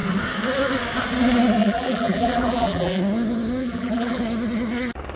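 Toyota GR Yaris Rally1 car's turbocharged four-cylinder engine revving hard under full throttle, its pitch climbing, dipping once and climbing again through gear changes. The sound cuts off suddenly near the end.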